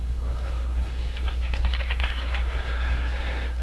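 Typing on a computer keyboard: a few short runs of keystroke clicks, entering short words, over a steady low electrical hum.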